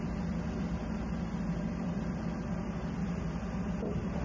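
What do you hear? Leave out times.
JCB 90Z-2 midi excavator working: its diesel engine runs steadily, with hydraulic whine and a few clanks as the boom moves and the machine tracks and slews.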